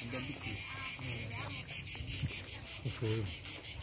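A steady, high-pitched insect chorus pulsing rapidly and evenly, with faint voices in the background.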